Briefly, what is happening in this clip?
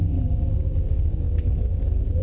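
A 1979 VW Golf GTI's engine idling steadily with a low rumble, heard from inside the car's cabin, with people's voices around it.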